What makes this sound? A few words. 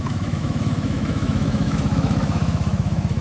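motorcycle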